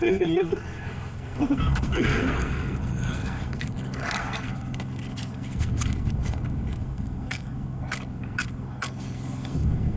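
Men chuckling, then a low steady hum. Near the end come four sharp clicks about half a second apart: a cigarette lighter being struck repeatedly to light a cigarette.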